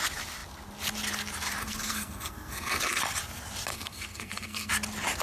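Small jewelry gift boxes and cufflinks being handled: a few sharp clicks and faint rustling of box and insert.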